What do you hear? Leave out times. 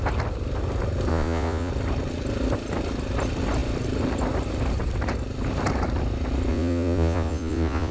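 Off-road motorbike's engine running steadily as it rides a rough stony track, with frequent short knocks and rattles.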